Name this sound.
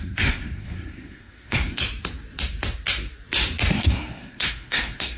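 clicks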